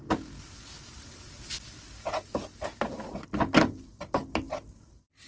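Instant noodles and sausage slices simmering in a nonstick pan with a soft sizzle, then a wooden spatula stirring them, a quick run of taps and scrapes against the pan lasting a couple of seconds.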